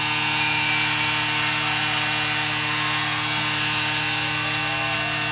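Steady electrical mains hum in the audio feed, a few unchanging low tones over a faint even hiss.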